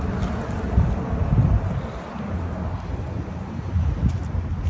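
Wind buffeting a phone microphone outdoors, a low rumble that swells in uneven gusts.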